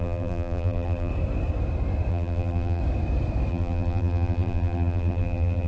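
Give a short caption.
British Rail Class 20 diesel locomotive's English Electric engine running at idle, loud and steady: a deep engine note with a steady mid-pitched hum and a high-pitched whistle held over it.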